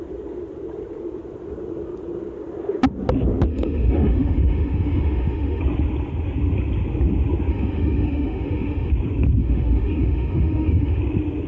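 Muffled underwater rumble of water against a submerged camera in a swimming pool, uneven and low. A few sharp clicks and splashes come a little over two and a half seconds in, as the camera goes under the surface.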